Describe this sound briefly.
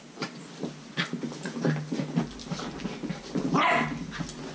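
Belgian Malinois puppies at play, giving short barks and yaps with scuffling between them.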